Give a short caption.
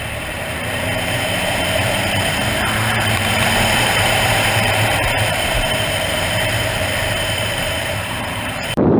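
Motorcycle engine running under way, with wind and road noise.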